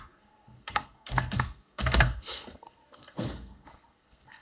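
Computer keyboard keys struck one at a time as a number is typed in, about nine separate keystrokes at an uneven pace. The loudest, about two seconds in, lands with a dull thump.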